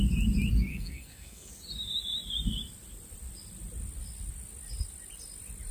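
A low rumble that dies away about a second in, then a bird's trill of quick high notes stepping downward in pitch, heard twice, over a steady high insect whine.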